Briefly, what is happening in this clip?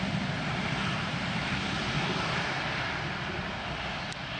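Boeing 737-800's twin CFM56-7B jet engines spooling up to takeoff thrust.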